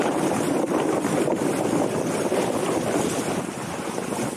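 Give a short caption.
Water splashing and rushing against the wheel and body of an open safari jeep fording a shallow stream, a loud, steady wash with wind buffeting the microphone.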